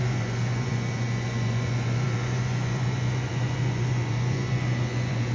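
Air-conditioning package units running: a steady low mechanical hum with an even rush of air noise.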